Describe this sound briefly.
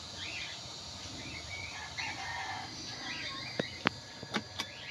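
Chickens clucking and chirping in scattered short calls.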